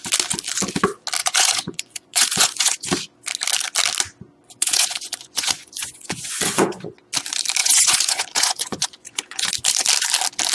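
Foil wrappers of Panini Certified hockey card packs crinkling and rustling in irregular bursts as the packs are handled and cut open with scissors.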